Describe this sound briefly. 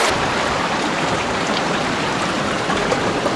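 Mountain stream rushing over rocks.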